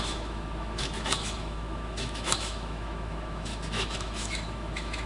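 Kitchen knife slicing a lemon, the blade knocking down onto the cutting surface in a series of irregular sharp taps.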